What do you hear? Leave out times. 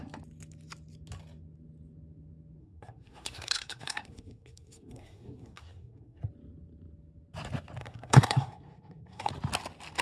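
Small plastic toy pieces being handled, with scattered clicks, taps and short rustles.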